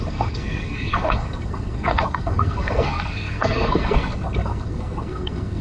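Small waves lapping and splashing at the water's edge, with a few sharper splashes about one, two and three and a half seconds in, over a steady low rumble.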